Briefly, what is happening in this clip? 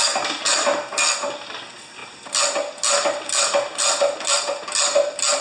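Ratchet wrench clicking in short back-and-forth strokes as a valve fitting is unscrewed from a pressure washer's pump head.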